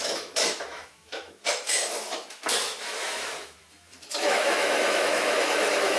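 A stand mixer's head is lowered and set onto its bowl with a few clicks and knocks, then about four seconds in its motor starts and runs at a steady speed, creaming butter.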